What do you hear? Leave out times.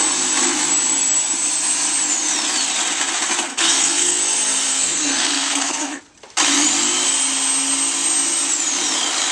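Black & Decker jigsaw running, cutting through a thick pumpkin rind, with a steady high whine.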